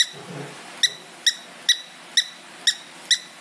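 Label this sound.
cockatiel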